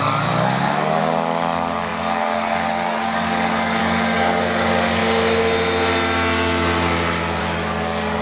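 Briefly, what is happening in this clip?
Propeller engine of a motorized hang glider (trike) opening up to full power for takeoff.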